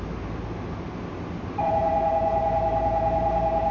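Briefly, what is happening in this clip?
Steady running noise inside a Tokyu 8500 series train car, with a low hum.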